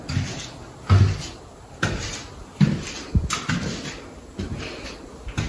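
Footsteps on a bare floor, a low thud about every second, with light handling knocks.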